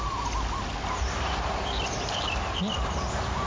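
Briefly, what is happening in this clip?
Birds calling.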